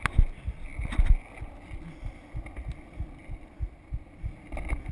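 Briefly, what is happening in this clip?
Skateboard wheels rolling over asphalt and concrete: a rough, steady rumble broken by frequent clicks and knocks.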